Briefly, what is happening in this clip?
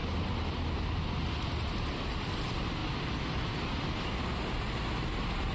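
Steady road and wind noise from inside a moving vehicle driving through a road underpass, with a strong low rumble.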